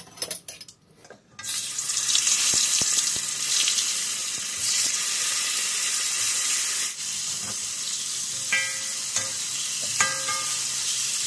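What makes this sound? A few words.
frying food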